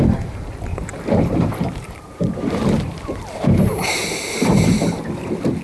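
Water lapping against the hull of a small boat, with soft low slaps about once a second. A brief high rasp comes about four seconds in.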